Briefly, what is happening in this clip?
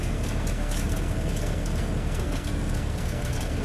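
Engine of a vintage 4x4 running, heard from inside the cabin: a steady low rumble.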